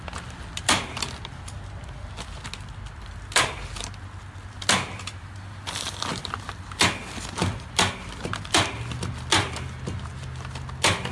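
Staple gun driving quarter-inch T50 staples through a feed bag into a wooden frame: about eleven sharp snaps at uneven intervals, closer together in the second half.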